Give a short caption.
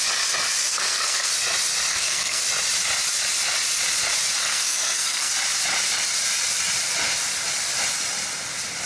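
Saturated steam venting under pressure from the discharge pipe of a homemade gasification boiler.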